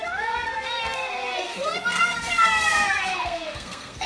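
Girls' excited voices in two long, drawn-out wordless cries, each sliding slowly down in pitch, the second louder, as a present is unwrapped.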